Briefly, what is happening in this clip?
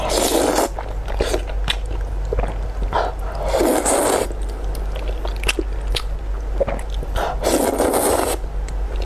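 Noodles slurped in four long pulls, with wet chewing and small clicks in between. A steady low hum runs underneath.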